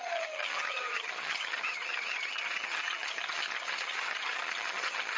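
Audience applauding warmly, with voices calling out over the clapping in long gliding cries: one falling, one high and warbling.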